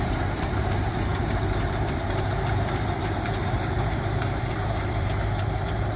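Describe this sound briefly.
Case 300 tractor engine running steadily while pulling a Case 75 pull-type combine, with the combine's harvesting machinery running as it takes in buckwheat. A strong, even low engine note sits under a dense mechanical rush.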